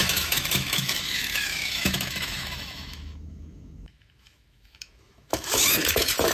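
Friction-powered toy monster trucks running on a tile floor: a gear whir with clattering wheels that falls in pitch and fades over about four seconds. After a short pause comes a burst of clicking and clattering as a plastic toy truck is handled over a plastic basket.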